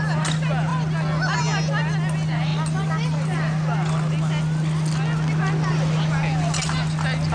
Sandbanks Beach, Dorset - People passing on the prominade, Sandbanks.
Late March, sunny weather on the beach. Recorded on a Fostex FR-2LE Field Memory Recorder using a Audio Technica AT815ST and Rycote Softie
UK, 30 March 2012